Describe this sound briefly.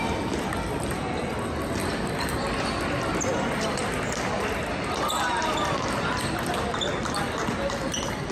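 Busy table tennis hall: scattered clicks of ping-pong balls striking tables and paddles from many matches, over a steady hubbub of voices.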